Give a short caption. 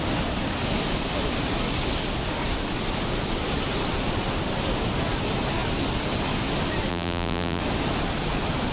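Hydroelectric dam spillway discharging spring floodwater: a loud, steady rush of water pouring through the open gates and churning in the tailrace below, unchanging throughout.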